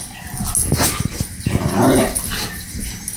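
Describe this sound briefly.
A Tamaskan puppy and a dachshund play-fighting: scuffling and bumps on the rug, with brief dog vocalizations.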